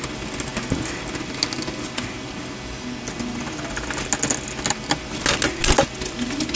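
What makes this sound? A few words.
plastic packaging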